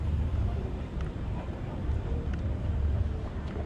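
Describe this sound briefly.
Wind rumbling on the microphone over outdoor street ambience, uneven and low, with a few faint clicks scattered through it.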